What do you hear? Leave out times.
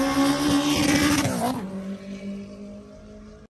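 Turbocharged Honda K24 inline-four in an EG Civic, heard from inside the cabin, pulling hard under full throttle.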